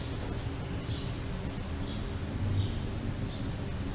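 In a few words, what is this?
bird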